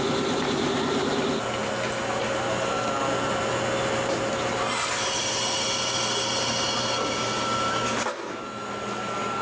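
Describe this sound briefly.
Ichibata Electric Railway 3000-series (ex-Nankai 21000) electric trains standing at a platform during coupling.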